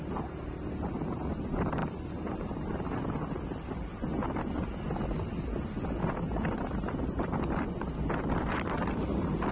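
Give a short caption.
Steady road and engine noise from riding in a moving car, with wind buffeting the microphone and indistinct voices mixed in.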